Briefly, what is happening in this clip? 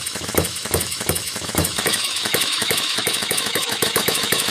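Miniature single-cylinder model gas engine with spark ignition running, firing in sharp pops.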